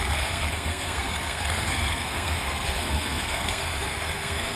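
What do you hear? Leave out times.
Snowmobile running steadily at trail speed, its engine note holding nearly constant under a heavy low rumble and a haze of track and rushing-air noise.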